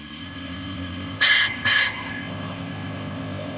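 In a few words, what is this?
diesel locomotive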